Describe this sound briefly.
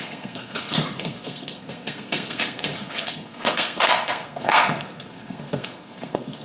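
Six-week-old Vizsla puppies playing on a hardwood floor: claws clicking and scrabbling, with knocks and scuffles that come in several loud clusters.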